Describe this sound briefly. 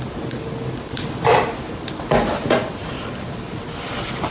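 Light clicks and taps from handling a jewellery presentation box: a quick run of small clicks.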